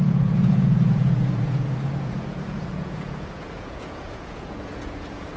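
A low, steady drone that swells up shortly after the start and fades away by about three and a half seconds in.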